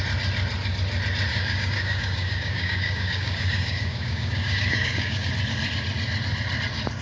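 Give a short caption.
Freight train cars rolling past on the rails in a steady rumble of wheels and steel.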